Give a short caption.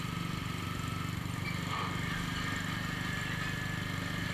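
Motorcycle riding along in traffic: a steady low engine drone with road noise.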